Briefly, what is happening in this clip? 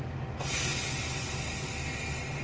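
A single-car diesel railcar runs close past the platform.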